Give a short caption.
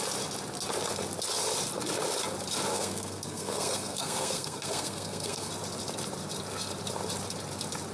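Freshwater crabs sizzling in a hot pot on a portable gas stove, with many short clicks as the shells knock and scrape while they are stirred with chopsticks, over a steady low hum.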